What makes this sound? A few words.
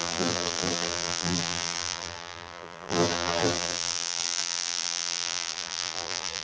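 fireworks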